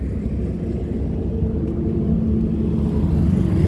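Motor vehicle engines running with a steady low rumble, growing slightly louder.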